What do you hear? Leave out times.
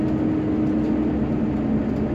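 Volvo B7TL bus's engine cooling fan with a hoover-like whine.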